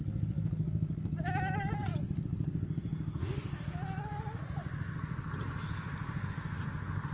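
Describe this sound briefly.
A motor vehicle's engine running with a deep steady hum that gradually fades away.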